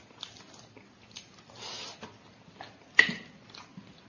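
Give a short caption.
A person eating pork, close to the microphone: wet chewing and biting with small mouth clicks and breathy hisses.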